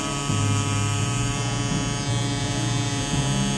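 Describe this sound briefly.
Xion Pen rotary tattoo machine running with a steady electric buzz while lining skin.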